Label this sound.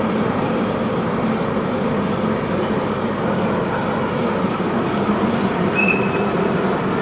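diesel locomotive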